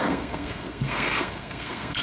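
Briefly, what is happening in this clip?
Kitchen handling sounds.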